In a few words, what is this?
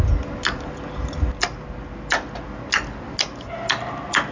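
ticking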